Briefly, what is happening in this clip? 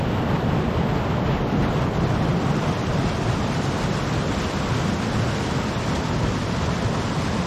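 Mountain stream rushing loudly and steadily over rocks and small waterfalls.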